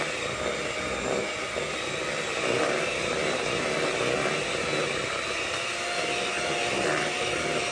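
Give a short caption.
Electric hand mixer running at low to medium speed, its beaters churning cream cheese and sugar.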